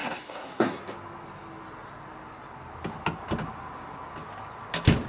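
A door being shut and locked: a series of knocks and clicks, with the loudest thump about four and a half seconds in.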